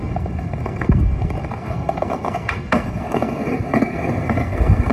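Skateboard rolling on a concrete path: a steady low rumble from the wheels, with several sharp clacks as they cross the joints in the pavement.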